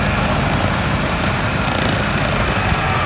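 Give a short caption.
Kubota tractor's diesel engine running steadily under load while driving a side-mounted boom flail mower, with a higher steady whine over the engine drone.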